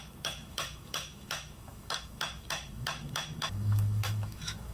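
Hammer tapping a pin punch to drive in the pin that locks a K-Miata selector joint onto a BMW transmission's selector rod: about a dozen sharp metal-on-metal taps, roughly three a second, with a short pause partway through.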